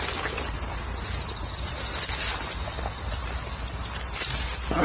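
Steady high-pitched chirring of crickets and other night insects, with a couple of sharp clicks near the end.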